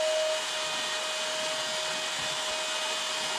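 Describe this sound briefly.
NymoLabs 710 W trim-router spindle on an NBX-5040 CNC router spinning up with a rising whine that levels off into a steady high whine.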